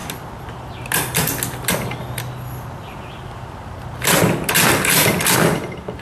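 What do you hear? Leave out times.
Doug Nash manual transmission being shifted by hand through its gears with a Long shifter on the bench: the lever, linkage rods and selector rails give bursts of metallic clicking and clunking.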